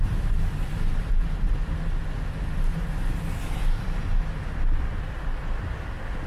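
Car driving on a rain-soaked road in a downpour: a steady low rumble of tyres and engine under the hiss of rain and water spray, with a brief rise in the hiss about three and a half seconds in.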